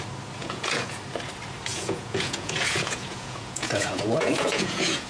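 Light handling noises: a small paper manual being leafed through and set down, then a plastic handheld laser tachometer picked up, with scattered soft clicks and taps.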